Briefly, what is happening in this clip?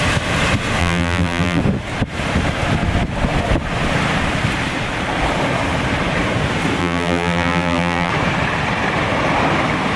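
Hurricane wind gusting through cabbage palms, the fronds thrashing and rustling, with heavy wind buffeting on the microphone.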